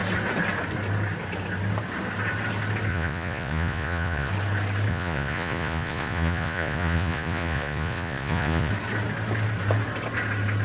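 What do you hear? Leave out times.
Open safari game-drive vehicle's engine running steadily at low speed as it crawls down a rough, rocky dirt track, with a few light clicks and rattles.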